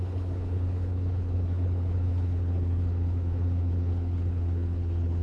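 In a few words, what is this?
outboard motor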